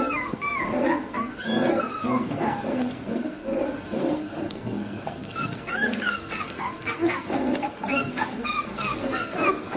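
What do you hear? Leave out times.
A litter of young puppies whining and squeaking over one another in short, pitch-bending cries, in two bouts.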